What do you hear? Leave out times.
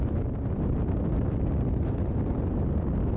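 Benelli TRK 702's parallel-twin engine pulling away.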